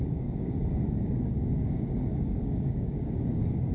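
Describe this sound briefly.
Steady cabin roar of an Airbus A340-600 in flight shortly after takeoff, heard from a seat over the wing. It is the low, even rush of its four Rolls-Royce Trent 500 engines and the airflow past the fuselage.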